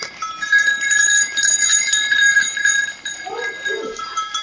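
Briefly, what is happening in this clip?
A flock of sheep on the move, bells ringing and jingling almost throughout, with sheep bleating.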